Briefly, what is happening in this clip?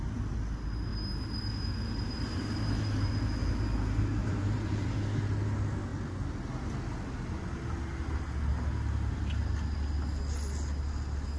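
Modern low-floor articulated tram running past close by.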